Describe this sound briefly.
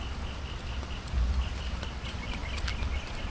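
Insect chirping in a rapid, even pulse over a low rumble, with a few faint clicks.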